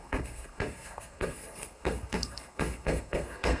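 Chalk writing on a chalkboard: a quick series of about a dozen short taps and scratches as numbers and a character are written.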